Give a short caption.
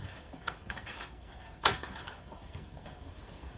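Wooden wardrobe door being opened and things inside handled.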